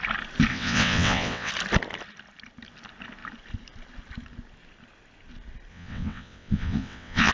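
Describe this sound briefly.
Surf water churning and splashing around a camera that dips in and out of the waves, with bursts of bubbling and gurgling heard through its waterproof housing; the sound swells and drops irregularly.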